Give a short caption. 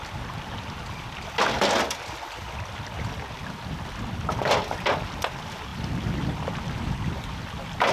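Bamboo being cut and split with a blade: quick irregular wooden knocks and cracks, with five louder strikes that ring briefly.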